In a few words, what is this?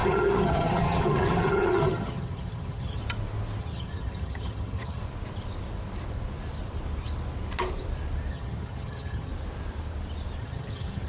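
electric motor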